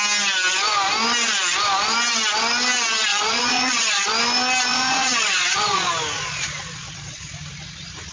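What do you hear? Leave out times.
Handheld electric planer shaving a wooden plank, its motor whine dipping and rising in pitch with each back-and-forth stroke as the blade bites and lifts.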